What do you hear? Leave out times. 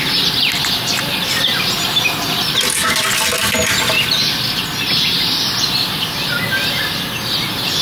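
Small birds chirping and calling over a steady outdoor background hiss.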